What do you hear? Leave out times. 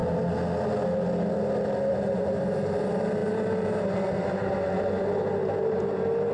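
Engines of a pack of small open-wheel dirt-track race cars running hard together, several engine notes rising and falling as the cars work around the oval.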